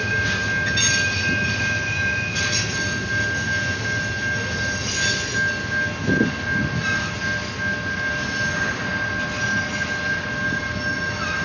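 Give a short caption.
A mixed freight train of tank cars, covered hoppers and autoracks rolling steadily past with a continuous rumble of wheels on rail. A steady high wheel squeal runs through it, with shorter, higher squeals coming and going above it.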